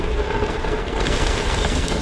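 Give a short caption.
Gravel bike rolling down a loose, rocky gravel road: the tyres crunch and the bike rattles, with wind on the microphone.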